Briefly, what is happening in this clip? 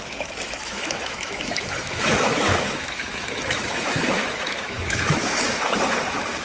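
Water trickling and splashing from the spout of a stone village fountain into its trough, over a steady hiss, with a few louder knocks.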